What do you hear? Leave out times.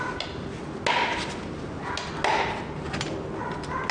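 Spring latches on a car's plastic air filter housing being snapped shut, a series of sharp clicks at irregular intervals.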